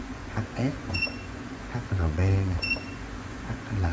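Handheld metal hardness tester (HN685) giving two short, high beeps about a second and a half apart as its unit-change key is pressed. Each beep confirms a press that switches the hardness scale shown.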